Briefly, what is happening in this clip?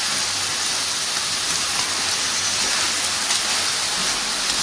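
Oil sizzling under a paratha shallow-frying in a nonstick pan: a steady hiss with faint scattered crackles.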